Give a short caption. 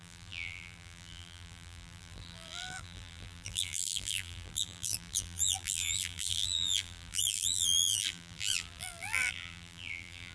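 Young macaques squealing.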